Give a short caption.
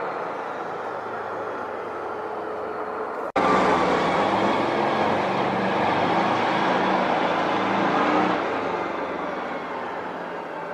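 Rhaetian Railway train hauled by an old electric locomotive, running along the line at a distance: a steady rumble of wheels on rail with a faint motor hum.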